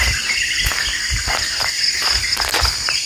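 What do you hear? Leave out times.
Steady high-pitched drone of an insect chorus.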